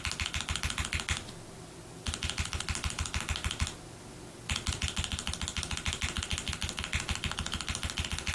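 Rapid typing on a mechanical keyboard fitted with a lubed frankenswitch, a BOX Cream stem in a regular Kailh BOX housing, mounted on an aluminium plate with a tape mod under ABS keycaps. It comes in three bursts of quick keystrokes, the last and longest starting about halfway through.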